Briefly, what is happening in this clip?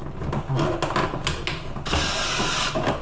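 Power drill with a hole saw cutting through a clear plastic cover.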